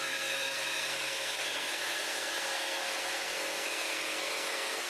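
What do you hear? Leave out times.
A RYOBI cordless jigsaw with a scroll blade runs steadily, cutting a curved line through plywood.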